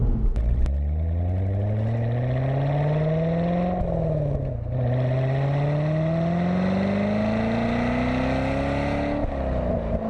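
2014 Corvette Stingray's 6.2-litre V8 accelerating hard through its seven-speed manual. The engine pitch climbs, drops at an upshift about three and a half seconds in and climbs again. It drops at a second shift about nine seconds in, then holds steady and fades near the end. Heard from inside the cabin with the roof off.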